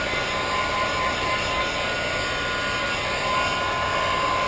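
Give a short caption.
Electric heat gun running steadily, blowing hot air over window tint film on a headlight lens cover to heat and set the film. A steady rush of air with a faint even whine.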